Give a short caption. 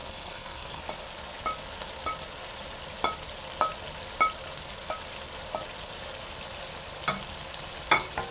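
Tomato masala with chicken and fried okra sizzling steadily in a metal pan on high heat, with a spoon clicking against the pan now and then as it is stirred.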